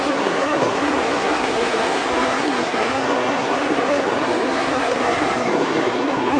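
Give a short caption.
Engines of several dirt-track modified race cars running at racing speed around the oval, a steady unbroken drone.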